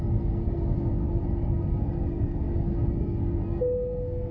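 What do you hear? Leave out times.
Airbus A340-600's Rolls-Royce Trent 500 turbofans at climb power, heard in the cabin from a window seat over the wing during liftoff and initial climb. The engine noise is loud and steady, with a constant hum.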